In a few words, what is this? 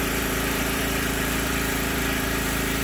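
mower engine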